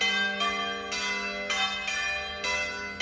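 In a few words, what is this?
church bells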